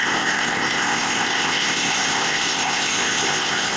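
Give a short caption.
Borewell drilling rig hammer-drilling into rock: a loud, steady, rapid hammering with the rush of compressed air blowing dust and cuttings out of the hole, over the rig's running engine.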